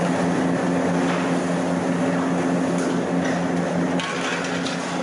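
Fish pieces deep-frying in a large iron kadai of hot oil, a steady sizzle over a low hum. A long metal ladle stirs them and knocks against the pan a couple of times in the second half.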